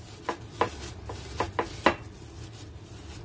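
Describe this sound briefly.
A plastic-wrapped ulekan pestle pounding steamed potato chunks in a glass bowl to mash them.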